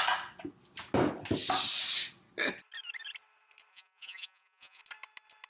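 Sharp kitchen knife cutting the ends off raw beets on a plastic cutting board: a few rasping, crunching cuts in the first couple of seconds, then a scatter of sharp clicks and taps as the blade meets the board.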